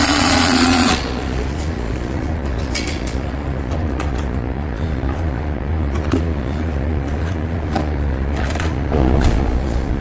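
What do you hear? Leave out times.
Cordless DeWalt drill/driver running under load as it drives a long screw into stacked pine 2x10 boards, its pitch stepping up.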